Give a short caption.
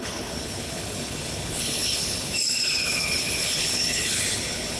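Glass cutter scoring glass: high-pitched screeching strokes.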